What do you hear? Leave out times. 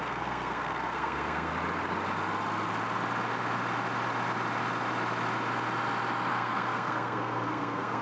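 Fendt 626 Turbomatik LSA tractor's turbocharged engine running at idle.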